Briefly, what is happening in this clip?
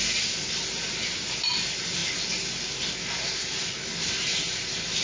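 Dishes and cutlery clinking.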